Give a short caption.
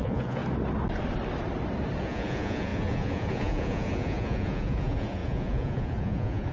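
Perkins 404D-22T turbocharged four-cylinder diesel in a Geminiani silent power pack, running steadily with a strong hum.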